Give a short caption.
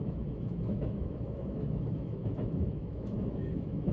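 Rail joint clatter heard inside a JR 651 series Green car: the wheels click over the rail joints at irregular intervals over a steady running rumble.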